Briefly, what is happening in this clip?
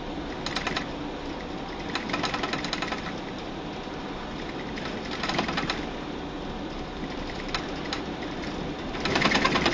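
Hino PDG-KV234N2 city bus heard from inside the cabin.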